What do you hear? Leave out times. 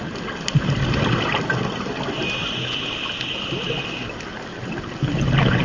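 Scuba diver breathing through a regulator underwater.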